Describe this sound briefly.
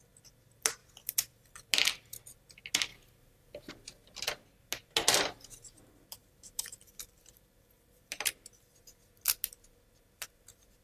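Wooden parts of a laser-cut plywood model kit being pressed out of their sheet by hand: scattered sharp wooden clicks and snaps, with the loose pieces clattering as they are handled and laid down.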